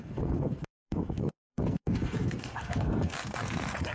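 People's voices outdoors, with the sound dropping out completely twice for a moment in the first two seconds.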